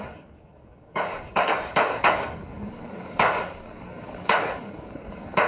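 About ten sharp knocks, loud and close to the microphone, coming at uneven intervals with several in quick runs.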